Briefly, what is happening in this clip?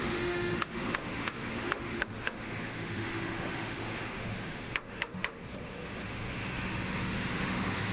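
Sharp knocks in small groups of two or three: a hammer tapping PVC pipes into their tee and elbow fittings.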